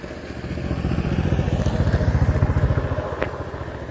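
A passing motor vehicle's engine: a low, pulsing rumble that swells about half a second in and fades again, with one sharp click near the end.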